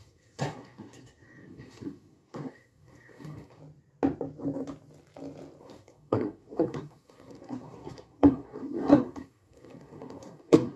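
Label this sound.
pouring liquid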